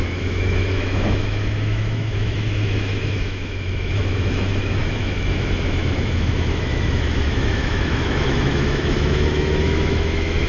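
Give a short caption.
A 2019 Kawasaki Z900's inline-four engine running steadily under way, its engine speed rising and falling a few times.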